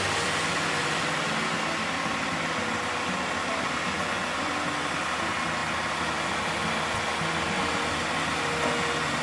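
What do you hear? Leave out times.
Diesel engines of a large Caterpillar tracked excavator and a Caterpillar 740 articulated dump truck running as the excavator loads dirt into the truck's bed, with clanks and knocks from the bucket and steel.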